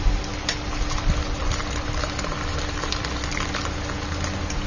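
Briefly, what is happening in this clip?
Hot ginger water poured from a pot through a wire-mesh strainer into a glass bowl, splashing and gurgling steadily, with a few light clicks along the way.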